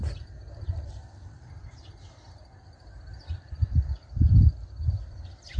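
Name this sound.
wind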